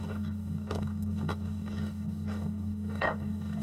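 Close-up chewing of a bite of deep-fried calamari, with a few faint clicks and one sharper click about three seconds in, over a steady low hum.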